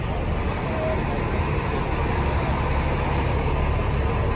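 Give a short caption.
Diesel engines of parked coach buses idling, a steady low rumble.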